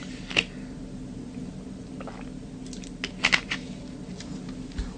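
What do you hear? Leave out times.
Room tone of a large conference hall.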